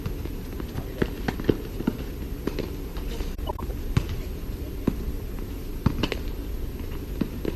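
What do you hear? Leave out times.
Tennis rally.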